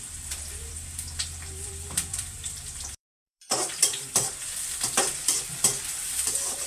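Chopped onions sizzling as they fry in a metal kadhai over a wood fire, with a spatula scraping and clicking against the pan as they are stirred. The sound cuts out briefly about three seconds in; after that the scrapes come quicker and louder.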